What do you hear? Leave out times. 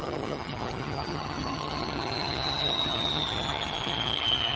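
Jet engines of passenger airliners flying overhead in formation.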